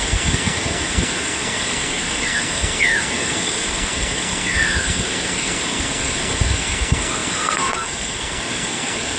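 Open-air ambience with steady faint hiss, a few short downward bird chirps in the middle, and one sharp click about eight seconds in.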